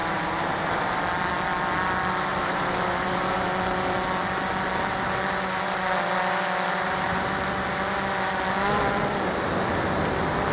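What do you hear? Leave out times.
Cheerson CX-20 quadcopter's four brushless motors and propellers whining steadily, heard close up from the camera carried on the drone. The pitch of the whine shifts up and down a few times as the motors change speed to steer.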